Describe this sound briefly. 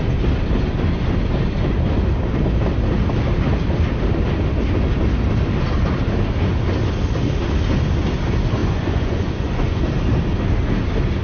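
Freight train of open-top hopper cars rolling past, its steel wheels running on the rail in a steady, unbroken noise.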